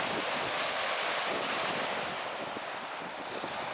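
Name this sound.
lake waves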